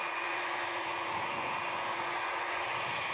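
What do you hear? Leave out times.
Jet engines of a Boeing 747 freighter on the runway, running loud and steady with a high whine over a broad roar.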